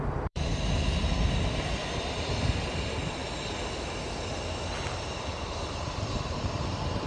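Steady outdoor background noise, a hiss with a low rumble under it, broken by a brief dropout about half a second in.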